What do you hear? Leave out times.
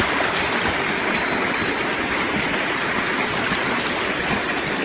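Steady rushing of a mountain stream, growing slowly fainter, with a few faint clicks.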